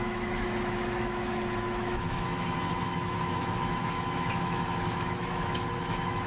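John Deere tractor engine running steadily under load while pulling a Pottinger cultivator through the soil, with a steady whine over it. The sound changes about two seconds in and cuts off abruptly just before the end.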